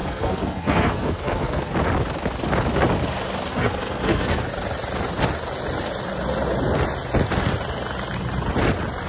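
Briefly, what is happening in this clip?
Twin-turbine Bell 430 helicopter hovering close by and flying off low, its rotor and engines loud, with rotor wash buffeting the microphone.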